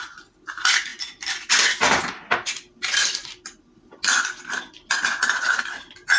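Ice cubes clattering and clinking as they are scooped from a bowl and tipped into a tall glass holding a drink, in about six separate bursts.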